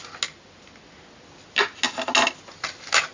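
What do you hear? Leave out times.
Small plastic toy figure and its packaging being handled: crinkling wrapper and sharp clicks and taps of hard plastic parts, irregular.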